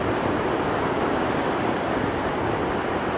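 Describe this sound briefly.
Ocean surf breaking and washing up a sandy beach.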